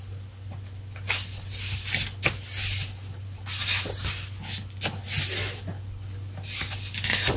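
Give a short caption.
Thick photobook pages being turned and smoothed by hand.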